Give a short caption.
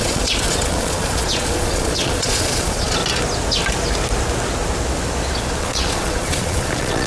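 Thin wagyu slices crackling and popping over charcoal on a wire-mesh grill: scattered sharp pops with short stretches of high sizzling hiss.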